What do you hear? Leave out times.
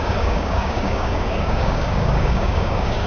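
Steady noise of a jeweller's soldering torch flame, used to solder shut the cut ends of small silver bangles.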